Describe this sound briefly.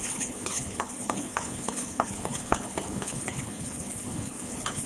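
Ladle scraping and knocking against an aluminium kadai in rapid, repeated strokes as a ground onion, ginger and garlic paste is stirred while it fries.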